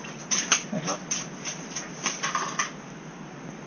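A freshly caught fish flopping on wet ice by the fishing hole: a quick run of short wet slaps and splashes for about three seconds.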